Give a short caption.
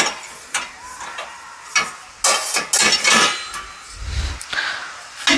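A stainless steel kadhai being set into a dishwasher's lower wire rack, knocking against the rack and the stacked steel plates. A string of sharp metallic clanks and clinks, several ringing briefly.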